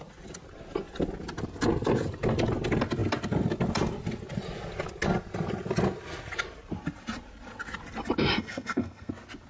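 Scattered knocks and clicks of painted frame strips being handled and pressed into place around a plastic glass pane, with a louder knock about two-thirds of the way through.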